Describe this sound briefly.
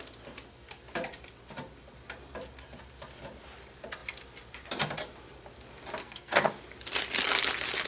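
A few scattered clicks and knocks as a graphics card is lifted out of the computer case.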